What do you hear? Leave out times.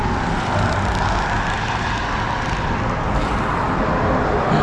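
Steady road traffic noise from vehicles crossing the bridge.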